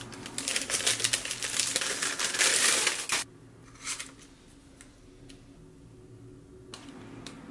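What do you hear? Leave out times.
A cardboard shipping box and packaging being opened: tape ripping, cardboard scraping and paper or plastic wrapping crinkling. The noise is dense and irregular.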